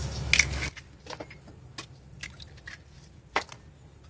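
Eggshells being cracked and pulled apart over a bowl: a few short, separate clicks and taps, the loudest about three and a half seconds in. A low background hum cuts off about a second in.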